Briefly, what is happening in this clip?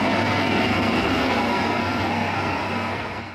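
A tour bus and a heavy truck passing at speed.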